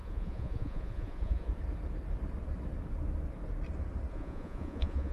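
Steady low rumble of engine and tyre noise inside a car's cabin while driving, with a couple of faint clicks about three and a half and five seconds in.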